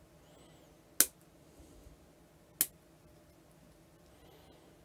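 Two sharp snaps, about a second and a half apart, of small clippers cutting through 3D-printed resin as the extra bits are snipped off a model railway bogie frame.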